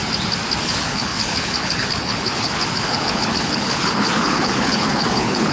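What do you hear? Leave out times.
A steady, engine-like low rumble, with an insect calling above it in a fast, even train of high chirps.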